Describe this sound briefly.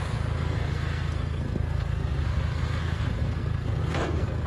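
The diesel engines of a 5-ton dump truck and a small crawler bulldozer run steadily, with irregular clatter as soil and rocks pour off the tipped bed.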